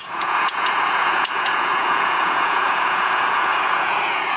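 Canister backpacking stove being lit: a few sharp igniter clicks in the first two seconds as the burner catches, then the steady hiss of the gas flame.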